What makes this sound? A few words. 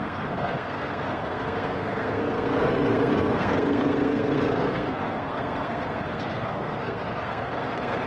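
motorcycle engine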